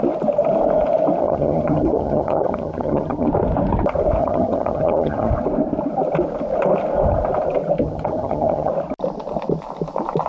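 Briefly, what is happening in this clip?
Muffled underwater water noise from a camera in the sea: low sloshing and gurgling with scattered sharp clicks.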